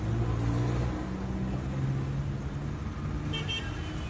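A car engine running at low speed close by, its pitch shifting slightly, with a short high-pitched horn toot near the end.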